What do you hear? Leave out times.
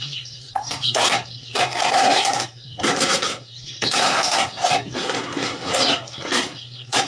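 Dishes and kitchenware clinking and knocking as they are handled and moved about on a shelf: many short, irregular clatters, over a steady low hum.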